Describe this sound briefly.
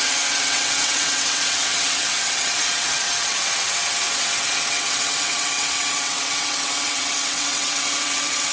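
Portable band sawmill running and sawing through a log: a steady blade hiss over a constant engine hum.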